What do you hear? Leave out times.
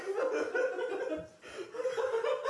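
Several people laughing loudly, in waves with short breaks, along with a few unclear spoken sounds.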